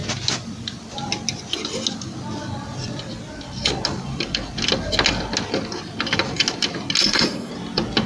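Irregular plastic clicks and taps as a paper pickup roller is handled and pushed onto its shaft inside an HP LaserJet 3015dn laser printer. A sharper pair of clicks comes about seven seconds in.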